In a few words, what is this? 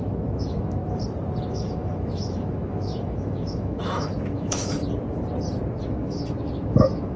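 bird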